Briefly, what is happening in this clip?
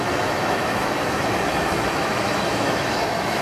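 Freight cars of a CSX train rolling steadily past, steel wheels running over the rails.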